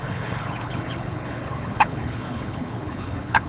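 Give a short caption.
Broody hen clucking low in a straw nest, with a few faint high peeps from newly hatched ducklings.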